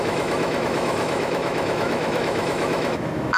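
Multi-head computerized embroidery machines running, their needles stitching with a fast, steady clatter that stops just before the end.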